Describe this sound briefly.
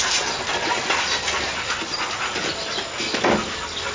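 A dog panting.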